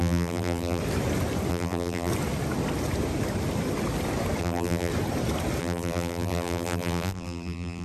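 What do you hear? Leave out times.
Hot tub jets churning the water.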